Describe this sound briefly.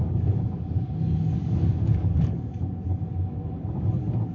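Car driving, heard from inside the cabin.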